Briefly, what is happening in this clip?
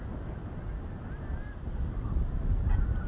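Wind buffeting the microphone in a steady low rumble, with a few faint, short calls that rise and fall in pitch.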